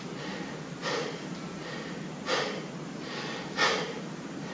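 A kettlebell lifter breathing hard in short, sharp breaths, three in about four seconds, while holding the bells in the rack between jerks.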